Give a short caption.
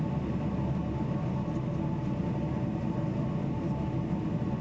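Airliner cabin noise in flight: the jet engines and rushing air make a loud, steady, low rumble.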